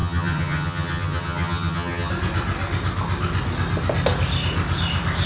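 Low, steady machine drone with a rapid, even pulse. A single sharp click comes about three and a half seconds in.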